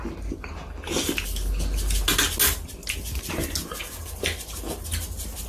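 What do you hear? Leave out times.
Eating at a table: chewing, with scattered light clicks and knocks of spoons and dishes.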